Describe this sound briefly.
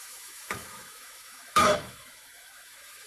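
Hot one-thread sugar syrup sizzling and bubbling in ghee-roasted flour in a non-stick frying pan as a silicone spatula stirs it.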